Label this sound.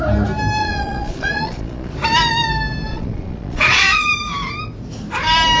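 puppy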